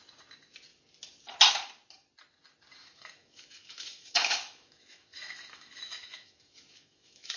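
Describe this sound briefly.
Dry biscuits snapped by hand and dropping in pieces into a plastic chopper bowl: a string of irregular crisp snaps and light clattering clicks.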